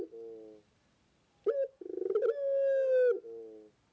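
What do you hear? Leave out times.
Barbary dove (ringneck dove, the Indonesian puter) cooing loudly and close.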